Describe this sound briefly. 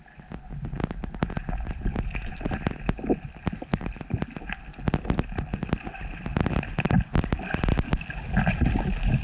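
Water gurgling and irregular sharp clicks and ticks, heard muffled through an underwater camera's housing while freediving in a cenote.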